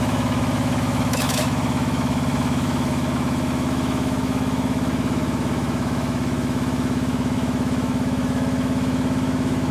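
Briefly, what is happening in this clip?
Yanmar YC90-G walk-behind tiller's 9-horsepower diesel engine running steadily while the machine is driven along.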